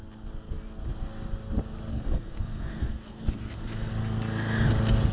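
Bicycle rolling along a concrete street with wind on the microphone: a steady low rumble with a few light knocks from the bike.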